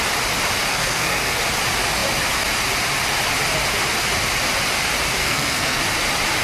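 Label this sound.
waterfall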